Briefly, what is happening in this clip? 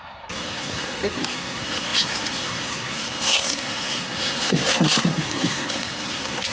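Rusty scrap iron being handled on and pulled off a fishing magnet: a series of irregular sharp metal clinks and knocks.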